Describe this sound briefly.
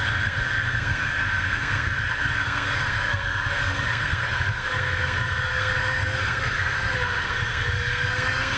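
1981 Arctic Cat El Tigre 6000's 500cc two-stroke engine running flat out, holding a high steady note that sags in pitch several times and climbs back, over a constant rush of wind and track rumble.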